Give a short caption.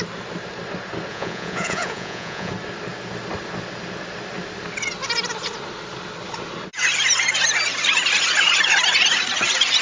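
Steady low hum of a car on the road, heard from inside the cabin, with short high-pitched sounds now and then.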